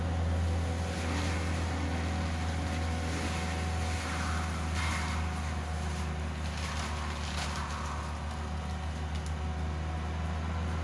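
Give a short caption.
CAT 299D3 compact track loader's diesel engine running under load as its CIMAF forestry mulcher head spins, a steady low drone with a faint whine.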